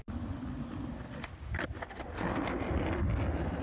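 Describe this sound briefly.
Skateboard wheels rolling on rough asphalt and concrete, with repeated sharp clacks from the board popping, landing and hitting ledges. Several separate takes follow one another, the sound cutting off and restarting abruptly.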